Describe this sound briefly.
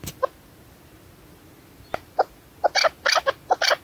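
Chukar partridge calling.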